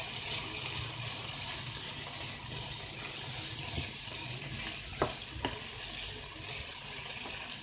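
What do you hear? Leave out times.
Diced chicken and vegetables sizzling in oil in a nonstick frying pan, stirred with a wooden spatula that scrapes and taps against the pan now and then.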